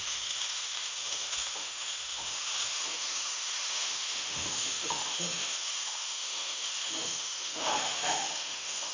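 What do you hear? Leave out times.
Cut okra frying in oil in a nonstick pan: a steady sizzle with scattered small pops.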